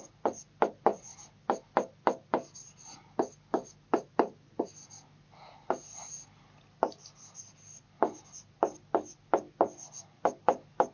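Pen writing on a board: a steady run of sharp taps, two or three a second, with short high scratchy strokes between them as the equations are written out.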